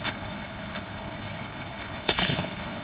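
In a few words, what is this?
hammer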